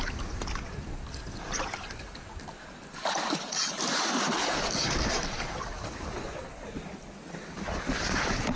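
Water splashing as a large fish thrashes in the shallows, with wind rumbling on the microphone. The splashing is loudest from about three to five and a half seconds in and comes again near the end.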